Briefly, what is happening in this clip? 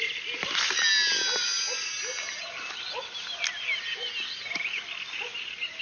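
Songbirds singing, with two louder bursts of rapid chirping trills, over a faint run of short low calls. A few sharp clicks stand out.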